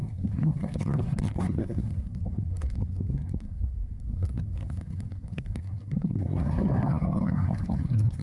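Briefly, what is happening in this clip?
Water sloshing and gurgling around a submerged camera, heard as a muffled low underwater rumble.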